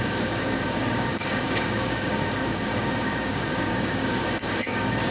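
Metal spoon clinking against a stainless pot and a porcelain cup while skimming fat off simmering consommé: three sharp clinks, one about a second in and two close together near the end, over a steady background hum.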